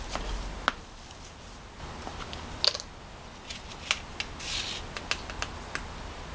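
Metal potato masher clicking and knocking against a plastic bowl while mashing boiled potatoes, in scattered sharp taps. About four and a half seconds in, a short gritty scrape as a measuring spoon scoops from a plastic tub of white granules, followed by a few more light clicks.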